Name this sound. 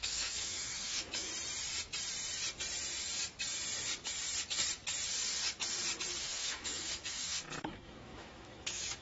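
spray paint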